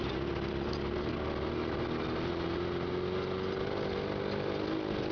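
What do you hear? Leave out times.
Off-road buggy's engine running, heard from on board as it drives a rocky trail.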